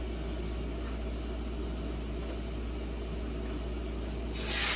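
Steady low background hum, then about four and a half seconds in a loud rustling rush as protective plastic film is peeled off the side panel of an Artillery M1 Pro 3D printer.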